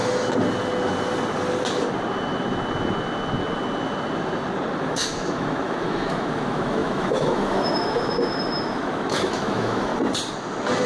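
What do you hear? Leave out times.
Semi-automatic square-bottle labeling machine working.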